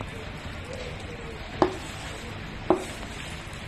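Wooden spatula pushing saucy sweet-and-sour vegetables out of a wok onto fish in a ceramic dish, with two sharp knocks about two and three seconds in.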